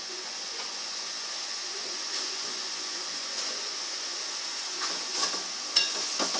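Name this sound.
frying food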